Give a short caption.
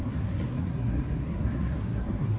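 Suburban electric train in motion: a steady low rumble of wheels and running gear, without breaks or distinct clanks.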